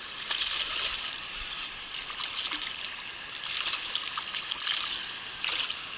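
A small hooked bass splashing and thrashing at the water's surface in several short bursts as it is reeled to the bank.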